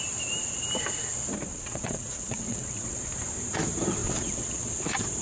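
Steady high-pitched drone of insects in the riverside trees, with a few light clicks and knocks scattered through it.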